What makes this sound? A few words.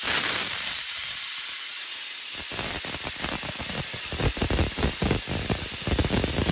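plasma cutter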